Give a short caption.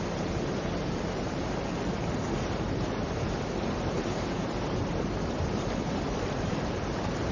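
Flash-flood water rushing and churning in a fast brown torrent under a road bridge, a steady dense noise with a faint low hum underneath.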